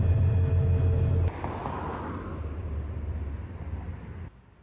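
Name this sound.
tram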